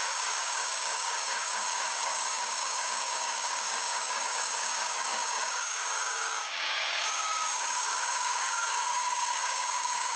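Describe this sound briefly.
Metal lathe boring out the inside of a centrifugally cast aluminium billet with a boring bar: a steady cutting noise with a high whine.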